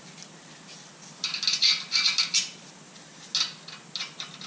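Light metallic clinking and rattling of steel engine-hoist parts and bolt hardware as a support arm is fitted to the hoist's base: a burst of short clinks about one and a half seconds in and a brief one near the end.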